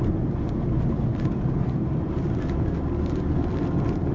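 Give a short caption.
Mitsubishi Fuso PA-MK25FJ diesel city bus under way, its engine running steadily with a whine that rises and falls in pitch a few times as it pulls and eases off.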